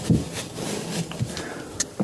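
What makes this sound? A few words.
packaging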